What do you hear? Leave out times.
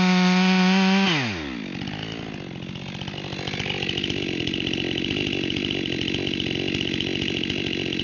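Stihl MS 462 C-M chainsaw at high revs, its pitch dipping and climbing.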